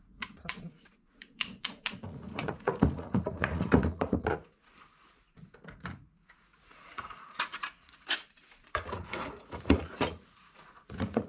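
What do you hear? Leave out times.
Steel forestry chain clinking and rattling as it is handled, with irregular metallic clicks and knocks as a clevis grab hook for 10 mm chain is worked onto a link.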